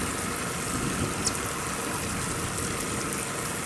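Light rain falling on marsh water, a faint steady patter.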